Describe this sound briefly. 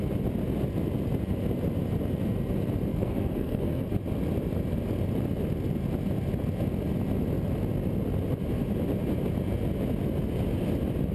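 Motorcycle riding at road speed, heard from a camera on the bike: a steady rush of wind noise over the engine's drone, the engine's pitch drifting slightly up and down.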